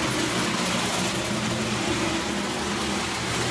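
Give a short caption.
O-gauge tinplate electric trains running on metal track, with a steady rolling rattle over a motor hum.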